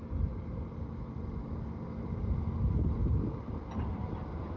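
Komatsu PC210LC-10 excavator's six-cylinder diesel engine running while the hydraulics swing the boom down and lower the bucket. The steady low rumble grows louder for a moment about three seconds in.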